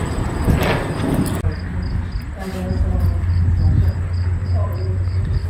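Crickets chirping in an even rhythm of about three chirps a second, starting about two seconds in over a steady low rumble.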